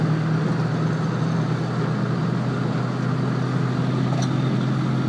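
Four-wheel drive's engine running steadily at low revs as it wades through deep flood water, heard from inside the cab as a steady low hum under a wash of water noise.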